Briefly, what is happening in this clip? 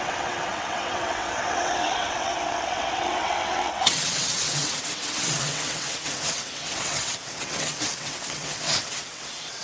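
Fully automatic KF94 fish-shaped mask-making machine running in production, its servo-driven mechanisms clicking and clattering in a fast, even rhythm. A steady hum runs under it for part of the time.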